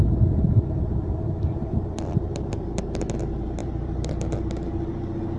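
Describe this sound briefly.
The 2002 Toyota Corolla's 1.8-litre four-cylinder engine idling steadily at about 1,000 rpm, heard from inside the cabin, with a few light clicks.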